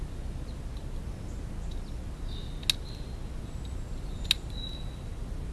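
Two sharp clicks about a second and a half apart, a wood pigeon's beak pecking seed against a plastic feeder dish, over a steady low rumble of background noise.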